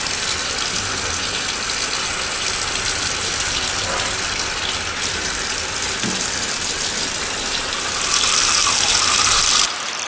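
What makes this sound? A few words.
water tap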